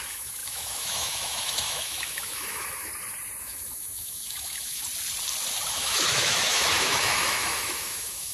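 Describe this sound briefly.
Sea waves breaking on a shore.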